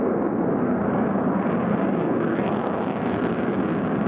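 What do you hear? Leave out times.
Steady, even jet noise from the Avro Vulcan's four Rolls-Royce Olympus turbojets as the delta-wing bomber flies past overhead.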